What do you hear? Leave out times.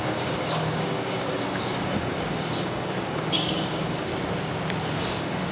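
ACA Hurricane 130 MKII siren winding down.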